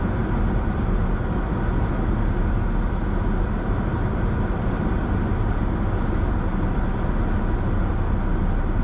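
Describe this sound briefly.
Steady road noise of a car being driven: a continuous low rumble of tyres and engine with no sudden events.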